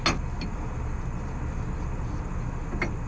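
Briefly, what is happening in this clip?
Hand ratchet wrench clicking in short, uneven runs with metal clinks as the bolts of a front suspension bracket are tightened in a tight space, over a steady low rumble.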